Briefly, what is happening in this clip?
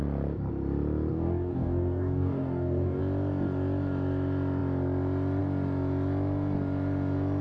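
Harley-Davidson V-twin motorcycle engine being ridden.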